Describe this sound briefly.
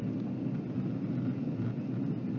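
Cabin noise of an Airbus A330-200 airliner in cruise-like flight, heard beside the wing: a steady, deep drone of the jet engines and the air rushing past the fuselage, unchanging throughout.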